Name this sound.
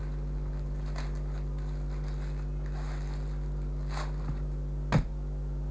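mains hum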